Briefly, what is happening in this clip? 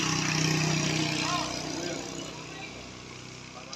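A motor vehicle passes by on the road.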